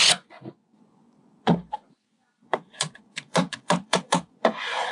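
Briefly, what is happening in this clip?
Small magnetic balls snapping together in quick runs of sharp clicks as rows and blocks of them are pressed into place, with short stretches of rattling between the runs.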